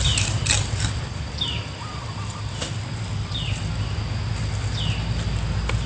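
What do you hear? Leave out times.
Machete cutting and splitting oil palm frond stalks: sharp cracks and taps at irregular intervals.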